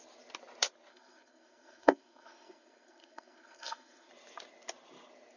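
Hands handling nylon paracord: the cord rustles and slides, with a few sharp clicks and one louder knock about one and a half seconds in. A faint steady hum runs underneath.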